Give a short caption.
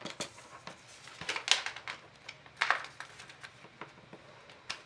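A clear plastic sheet crinkling and rustling as hands handle and smooth it on a tabletop, with irregular taps and clicks.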